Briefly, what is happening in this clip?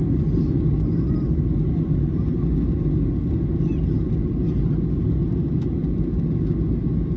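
Steady low rumble of a jet airliner in flight, its engines and rushing air heard inside the passenger cabin.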